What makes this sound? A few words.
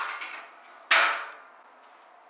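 weight plate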